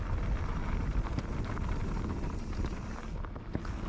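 A Bird Aeris 145 mountain bike rolling fast down a rough trail: tyres rumbling over rocks and gravel and the bike rattling, with scattered sharp knocks, while wind buffets the helmet camera's microphone.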